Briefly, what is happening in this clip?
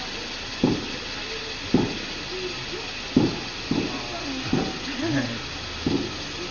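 Distant fireworks bursting.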